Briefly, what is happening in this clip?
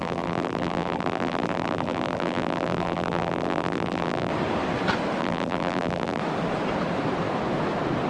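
River water rushing steadily, with three faint clicks over it.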